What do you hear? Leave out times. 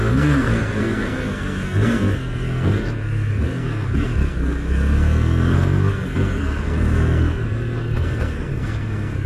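Honda CB300's single-cylinder engine revving up and easing off again and again, its pitch rising and falling as the bike accelerates and slows through stop-and-go traffic, over a steady hiss of wind on the helmet microphone.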